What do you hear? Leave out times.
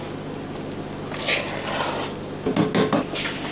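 A utensil folding thick chocolate cake batter in a stainless steel bowl.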